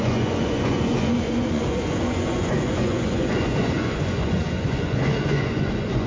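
Electric train moving slowly on the station tracks: a steady rumble of wheels on rail, with faint pitched tones that slowly rise and fall.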